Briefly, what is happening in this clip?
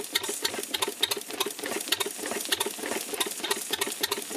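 Standard Gas Engine Co. two-cylinder 6 hp stationary gas engine of about 1905 running steadily, with a quick, even clatter of beats, fed by petrol trickled down its priming cup.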